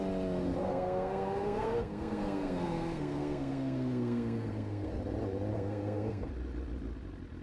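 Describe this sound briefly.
Superbike's inline-four engine under way, its revs climbing and dropping again and again as the rider accelerates, changes gear and rolls off the throttle.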